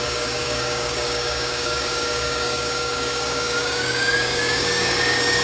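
Electric stand mixer running with a steady motor whine, its pitch rising about four seconds in as the speed is turned up. It is whipping homemade marshmallow icing.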